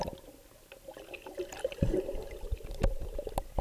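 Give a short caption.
Pool water heard through a camera held underwater.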